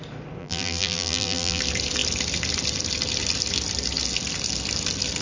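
Tap water running in a strong stream into a plastic bucket of clothes being filled for hand-washing laundry. A steady splashing hiss that starts suddenly under half a second in.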